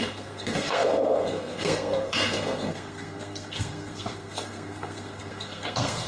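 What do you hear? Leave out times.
A spoon stirring a wet oil-and-herb marinade in a plastic bowl.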